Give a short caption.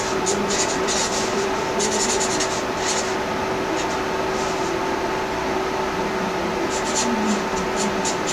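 Marker pen writing on a paper poster: clusters of short pen strokes as letters are written.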